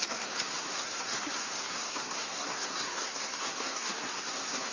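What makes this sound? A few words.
chopping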